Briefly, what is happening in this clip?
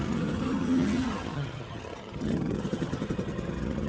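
Enduro dirt bike engine running steadily.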